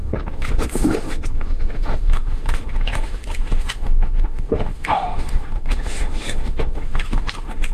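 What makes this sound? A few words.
eating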